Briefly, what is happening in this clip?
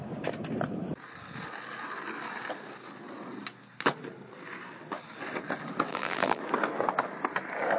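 Skateboard wheels rolling over asphalt and concrete.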